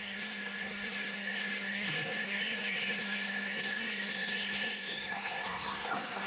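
Miniature battery-powered DC-motor water pump running with a steady, even whine, its water stream splashing into a small pot.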